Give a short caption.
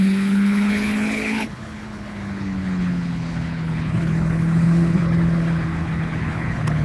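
Subaru Impreza's flat-four engine heard from inside the cabin, driven hard uphill: the engine note climbs, drops back and climbs again several times as it goes up through the gears.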